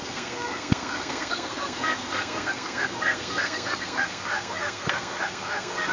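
A bird calling in a fast series of short, repeated calls, about four a second, starting about two seconds in and stopping shortly before the end. A single sharp knock sounds about half a second in.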